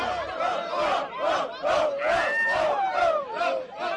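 A crowd of many people shouting and yelling at once, loud and sustained: the reaction to a freestyle rap punchline.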